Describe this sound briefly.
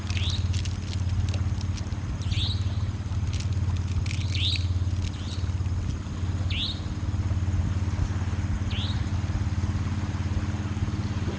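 Night ambience.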